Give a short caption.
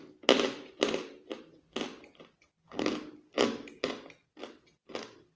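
Crunchy dry croutons being chewed close to the microphone.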